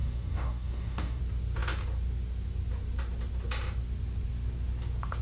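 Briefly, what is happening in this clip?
A few scattered light clicks and rustles of alarm-panel zone wires and a small screwdriver being handled, over a steady low hum.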